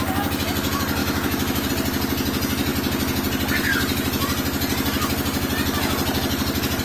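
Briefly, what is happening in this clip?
A motor running steadily: a constant low, pulsing drone with no change in speed, under faint scattered voices of swimmers.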